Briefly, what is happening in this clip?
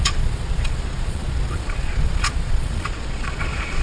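Steady low rumble of wind and water against a fishing boat, with a few sharp clicks and knocks spread through it, while a hooked sturgeon is fought and netted alongside.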